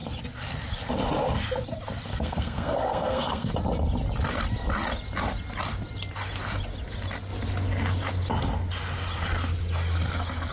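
Hand trowel scraping and smoothing wet cement mortar in irregular strokes, with a knock about eight and a half seconds in. A low steady hum sits underneath in the last few seconds.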